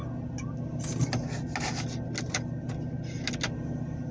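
Inside a Mercury Mariner's cabin: a steady low engine hum with scattered, irregular light clicks and taps.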